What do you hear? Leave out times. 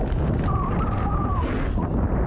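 Wind buffeting the microphone and trail noise from a mountain bike being ridden.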